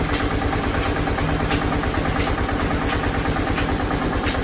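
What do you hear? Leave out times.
Belt-driven oil expeller press machinery running steadily: a constant mechanical hum from the press and its drive, with faint repeated clicks.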